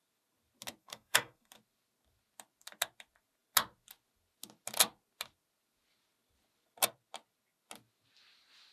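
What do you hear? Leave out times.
Small magnetic balls clicking as a fingertip presses the domes of a magnet-ball pop-it toy in, one after another.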